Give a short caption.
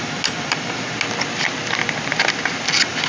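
Small screwdriver working the casing screws out of the underside of an HP DV7 laptop, making irregular sharp clicks and ticks, some in quick clusters.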